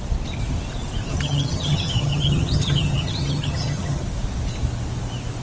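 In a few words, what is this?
bird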